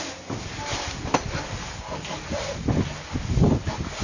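Footsteps and scuffs on a stone spiral staircase, with handling knocks from a handheld camera. There is a sharp click about one and a half seconds in, and a run of low, irregular thumps near the end.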